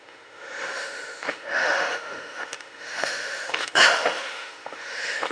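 Heavy breathing close to the microphone, a breath in or out about once a second, with a few light clicks between the breaths.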